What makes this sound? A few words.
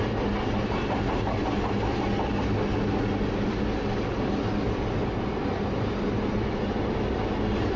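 freight train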